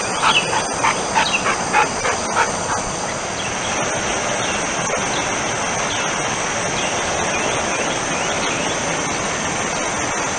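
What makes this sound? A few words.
dog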